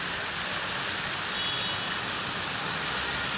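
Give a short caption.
Steady outdoor street ambience: an even wash of traffic noise with no distinct events.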